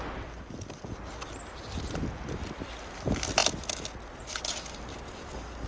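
Knife cutting a cabbage head from its stalk, the crisp leaves and stem snapping and crunching in a few sharp cracks about three seconds in, over a low wind rumble.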